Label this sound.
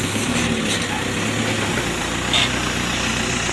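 truck engine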